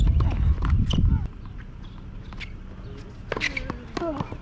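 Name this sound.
tennis ball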